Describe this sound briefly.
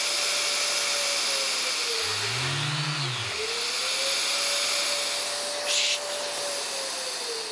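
Electric random-orbital sanders running on vacuum dust extraction.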